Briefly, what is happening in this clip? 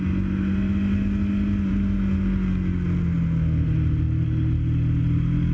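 Motorcycle engine running on the move, its pitch rising and falling gently several times as the throttle and speed change, over a steady low rumble of wind and road noise.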